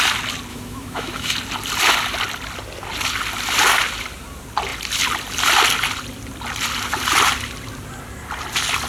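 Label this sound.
wading footsteps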